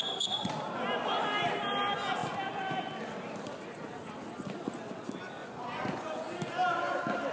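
Voices of futsal players calling out to each other during play, with two short, high-pitched whistle blasts just after the start.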